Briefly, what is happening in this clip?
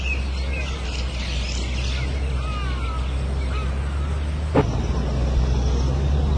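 Outdoor rural ambience: birds chirping in short, quick calls over a steady low rumble.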